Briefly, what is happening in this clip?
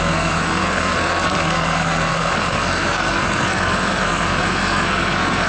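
Tip truck engine running steadily while its hydraulic system raises the tilt-tip tray to the tipping position, with a steady higher whine over the engine.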